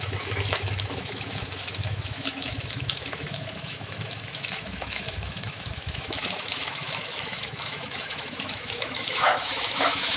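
Potato sabzi cooking gently in a non-stick kadai: a low, steady sizzle with faint scattered crackles. Near the end a spatula starts to stir the pan.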